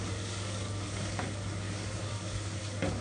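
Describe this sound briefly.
Pot of water at the boil bubbling faintly, with a few sharp plops as cornmeal dumplings are dropped into it.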